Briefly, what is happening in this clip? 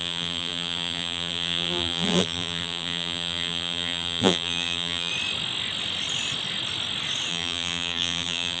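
Outdoor insect chorus.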